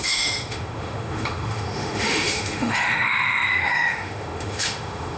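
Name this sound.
rooster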